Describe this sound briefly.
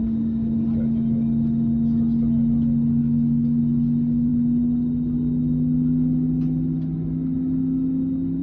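Airbus A320neo jet engines heard inside the cabin: a steady hum of two tones that climb slowly in pitch as the engines spool up, over a low rumble.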